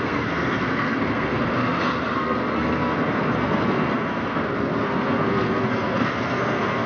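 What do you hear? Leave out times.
Diesel semi-truck engines running: a Peterbilt car-hauler tractor moving slowly at low revs over a steady wash of other truck engines, with a few brief sharp noises.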